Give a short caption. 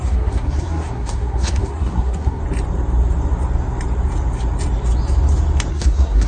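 Prairie dogs nibbling and crunching watermelon rind: a rapid, irregular run of small crisp crunches over a steady low hum.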